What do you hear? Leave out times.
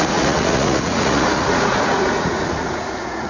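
Irish Rail DART electric multiple unit passing close by on the line.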